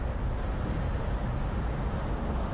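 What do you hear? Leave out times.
Busy city road traffic heard from a moving bicycle: a steady mix of engines and tyres with a constant low rumble.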